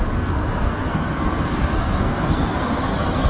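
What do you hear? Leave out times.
Steady road traffic noise: car engines running at stopped lanes and vehicles driving across a junction, with no breaks.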